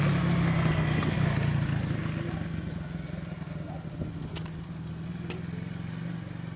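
A youth ATV's small engine running at a steady speed, loud at first and fading as the quad drives away.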